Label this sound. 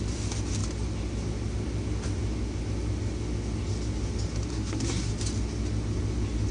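background rumble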